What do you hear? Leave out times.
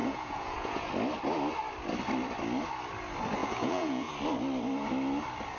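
Dirt bike engine ridden hard, its pitch rising and falling again and again with the throttle.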